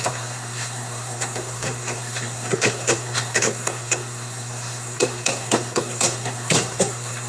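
Small metal pick scraping and clicking against the gasket seat of an AC dual-action fuel pump, digging out the old fuel-bowl gasket. It comes in three short bursts of sharp scratches, with pauses between.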